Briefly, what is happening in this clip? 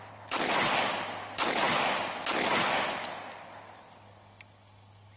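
A 9mm Glock 19 pistol in a CAA Micro RONI Recon carbine kit fired semi-automatically.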